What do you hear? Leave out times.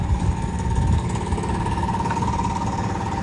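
A 1989 Honda CRX Si's four-cylinder engine idling steadily.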